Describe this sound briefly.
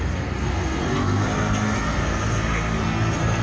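Street traffic close by: motor vehicle engines running.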